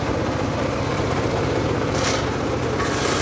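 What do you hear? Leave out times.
Homemade bench circular saw ripping long wooden planks lengthwise.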